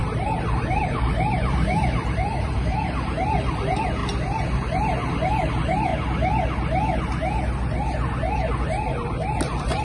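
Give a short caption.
An emergency vehicle siren on a fast yelp.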